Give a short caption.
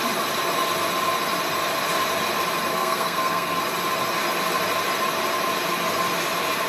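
Metalworking lathe turning a large metal disc: a steady cutting hiss over the machine's running hum, with a few held tones.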